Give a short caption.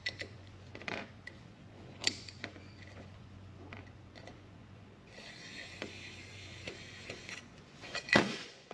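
Small cordless electric screwdriver running with a steady low hum while metal hard-drive parts click and tap.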